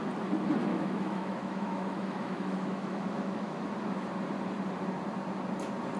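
Steady running noise heard inside a JR 811 series electric train's passenger car as it travels along the line: an even rumble of motors and wheels on rail with a faint hum.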